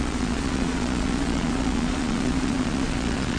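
Steady loud hiss with a low, even hum under it, cutting in suddenly at the start: constant machine or electrical background noise.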